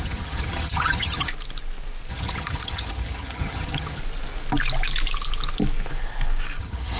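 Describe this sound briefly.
Shallow creek water trickling and splashing as hands rinse something in it, with irregular small splashes.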